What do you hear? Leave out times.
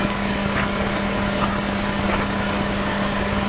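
Rally car at speed heard from inside the cockpit: the engine runs steadily under load with road and wind noise, a high whine slowly falling in pitch, and a few faint knocks.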